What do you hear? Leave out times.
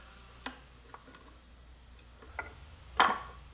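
Scattered light clicks and taps of small metal parts being handled and set onto an aluminium 6.0 Powerstroke oil cooler housing.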